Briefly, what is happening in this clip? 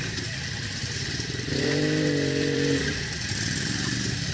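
Side-by-side UTV engine revving up and easing off in several surges.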